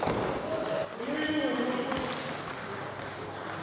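Table tennis rally: the ball clicking off the paddles and the table a few times, echoing in a large hall, with short high squeaks over it.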